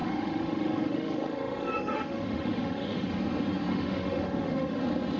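A parade of many motorcycles riding past, their engines running in a steady mixed drone. A brief horn toot sounds about one and a half seconds in.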